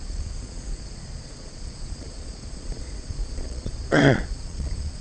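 Steady chirring chorus of crickets, with a low rumble beneath. A single brief, loud burst sounds about three-quarters of the way through.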